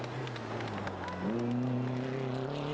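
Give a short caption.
Rally car engine on a gravel stage: its note falls steadily as the car slows.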